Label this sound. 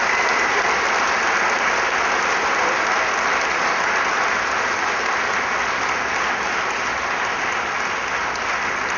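audience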